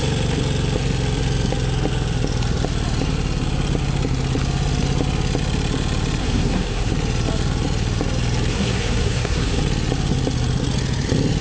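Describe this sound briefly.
Brough Superior SS100 V-twin motorcycle engine running steadily at an even pitch.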